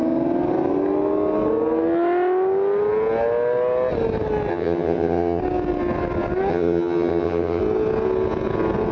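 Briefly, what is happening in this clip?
Sport bike engine heard from an onboard camera, accelerating hard around the track.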